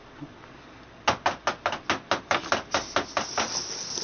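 Stainless steel mixing bowl of sugar-coated maraschino cherries being shaken by hand on a metal counter: a quick run of about a dozen clattering knocks, roughly five a second, then a steady high hiss as the cherries roll around in the confectioners' sugar.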